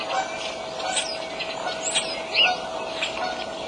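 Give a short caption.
Small wild birds chirping and trilling throughout, over a steady faint hum.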